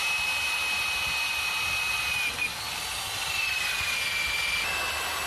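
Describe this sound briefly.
A corded electric drill bores a hole into a painted steel beam of a solar-panel mounting frame.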